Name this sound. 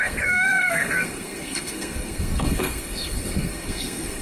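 rooster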